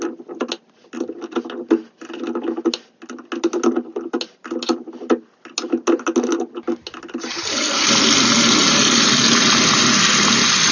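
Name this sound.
water tap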